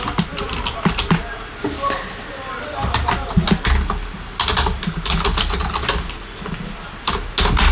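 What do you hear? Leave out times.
Typing on a computer keyboard: quick runs of keystrokes broken by short pauses.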